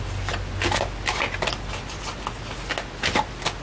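Tarot cards being shuffled and handled by hand: a run of irregular light clicks and flicks.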